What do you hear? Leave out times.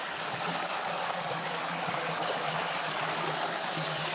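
Shallow creek running over bedrock ledges in small cascades: a steady rush of splashing water.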